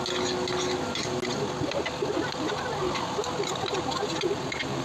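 Thick chicken and tomato curry bubbling in a pot on the hob, with scattered light clicks of a metal spoon against the spice bowl and the pot.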